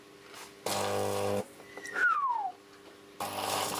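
Unballasted microwave-oven transformer arcing through a neon safety screwdriver: a harsh electrical buzz with a steady hum in it, about a second in for under a second, then again from about three and a half seconds on as the screwdriver's plastic burns. Between the two bursts comes a loud, brief falling whistle, and a faint transformer hum runs underneath.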